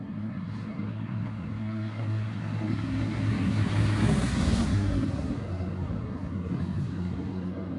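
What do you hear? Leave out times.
Street traffic.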